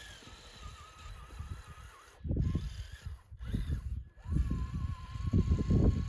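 Traxxas TRX-4 RC crawler's electric motor and drivetrain whining as it drives on snow tracks, the whine's pitch wavering with the throttle. From about two seconds in, uneven low rumbling joins it and is loudest near the end.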